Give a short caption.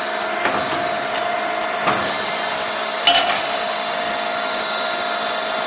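30-ton CNC busbar punching and bending machine running, with the steady hum and whine of its motor and hydraulic pump.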